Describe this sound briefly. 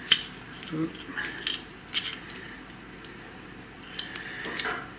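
Sharp clicks and light metallic taps from a small metal bracket and its clips being handled.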